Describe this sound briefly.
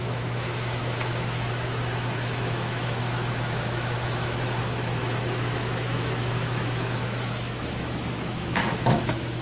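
Live-bait tank aeration and circulation: a steady hiss of bubbling, churning water over a low pump hum.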